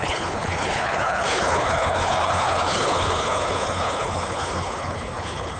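A motor vehicle driving past on the road, its engine and tyre noise swelling about half a second in and fading away over the next few seconds.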